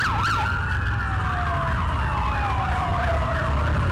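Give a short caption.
Two or more police car sirens sounding at once.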